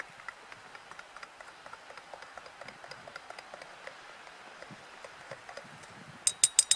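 Metal spoon stirring coffee in a metal camping cup, with light scraping ticks, then a quick run of about seven ringing clinks against the cup wall near the end.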